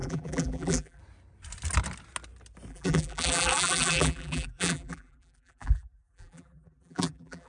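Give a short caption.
A metal cargo hook and its bracket click and rattle against plastic trim as they are fitted into place.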